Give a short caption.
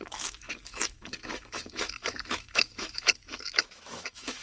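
Close-miked chewing of sauced boneless spicy fried chicken dipped in cream sauce: dense crunching with wet, sticky mouth sounds.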